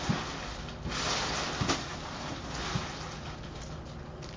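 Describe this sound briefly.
Foil trading-card pack wrappers crinkling while cards are slid and handled, in irregular bursts with a few sharp clicks.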